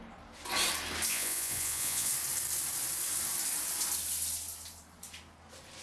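Large overhead shower head spraying water after its valve is opened: a steady hiss that starts about half a second in, then dies away about four and a half seconds in as the valve is shut.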